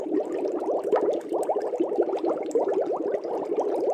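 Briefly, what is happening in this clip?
Air bubbles rising through aquarium water, bubbling steadily as a dense stream of small pops without a break.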